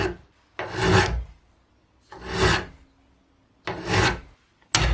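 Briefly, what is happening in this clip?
A hand file rasping on the rusty steel rivet head of a hand drill's crank arm, filing it down.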